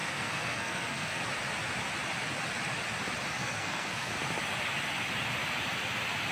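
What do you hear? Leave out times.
Water pouring over the tiers of a stepped concrete weir, a steady rushing, splashing noise.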